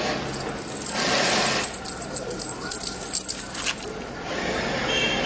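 A small bell on a feather cat-teaser wand jingling and rattling in short clicks as a cat bats and bites at the toy.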